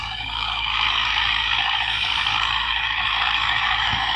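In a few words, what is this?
tractor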